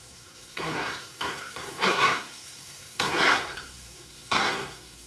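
Deer-meat burger patties frying in melted butter in a cast iron pan: a steady sizzle, with about five sudden louder bursts of sizzling and scraping as a metal spatula turns the patties.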